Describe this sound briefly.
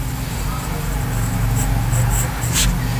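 Pencil scratching on paper in short, light strokes as small lines are drawn, faint over a low steady hum.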